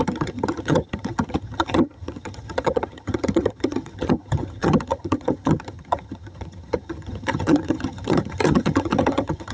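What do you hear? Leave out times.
Hands splashing and scooping wet leaves out of shallow floodwater over a street drain: a dense run of quick, irregular splashes and wet slaps.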